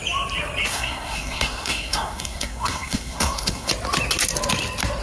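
Footsteps on a paved path, a run of sharp, irregular clicks that grow thicker in the second half, with faint bird calls behind them.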